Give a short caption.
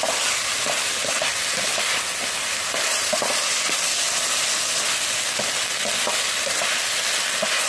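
Corn kernels, minced pork and carrot sizzling in a metal wok while a wooden spatula stirs them, scraping and knocking against the pan in many short strokes.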